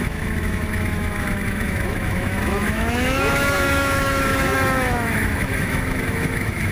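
Racing snowmobiles' two-stroke engines running hard on an ice track; the engine pitch climbs about two and a half seconds in, holds, and drops back about two and a half seconds later as a sled speeds up and then backs off.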